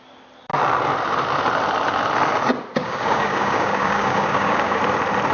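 Electric mini chopper, the kind started by pressing down on its lid, switching on about 0.5 s in and running steadily while it grinds a thick cocoa and coconut macaron mixture. It stops for an instant just before the 3-second mark, then runs on.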